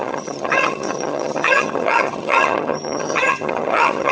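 Spaniel barking in quick, high-pitched yelps, about eight of them one to two a second, over a steady background hiss.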